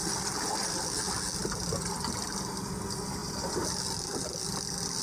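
Boat's outboard motor running steadily, a low even hum, with a steady hiss of wind and water over it.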